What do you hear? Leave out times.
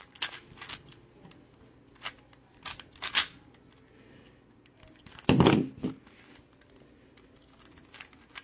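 Plastic speedcube being turned fast during a solve: irregular rapid clicking and clacking of the layers.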